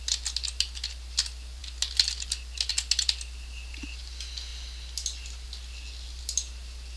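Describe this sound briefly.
Typing on a computer keyboard.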